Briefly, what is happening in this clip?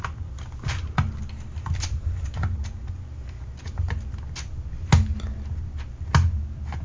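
Irregular clicks and taps of hard plastic parts and small screws being handled as a membrane keyboard's casing is taken apart by hand, over a low steady hum.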